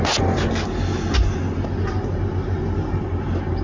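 Steady low drone of a tugboat engine towing a barge, with a sharp click a little after the start and a softer knock about a second later.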